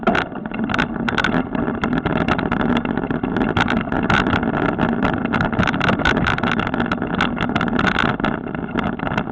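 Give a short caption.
Mountain bike ridden fast along a forest dirt trail, heard from a camera carried on the bike or rider: a loud, steady rush of wind and rolling noise with frequent knocks and rattles as the bike jolts over bumps.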